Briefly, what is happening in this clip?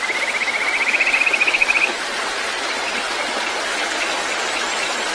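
Steady rushing water noise, like a stream or light rain.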